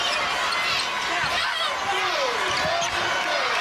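A basketball dribbled on a hardwood court, with sneakers squeaking as players cut and set screens, over the steady noise of a large arena crowd.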